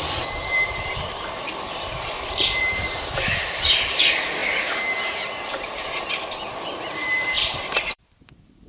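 Outdoor bush ambience: several birds chirping and calling over a steady background hiss, with a thin held whistle that recurs several times. The sound drops off suddenly near the end.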